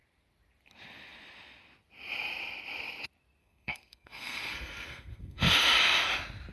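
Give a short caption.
A person breathing heavily close to the microphone.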